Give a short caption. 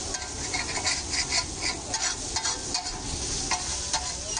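A metal spatula scrapes and chops scrambled eggs across a large flat iron tawa in quick, repeated strokes, over the steady sizzle of egg frying in oil.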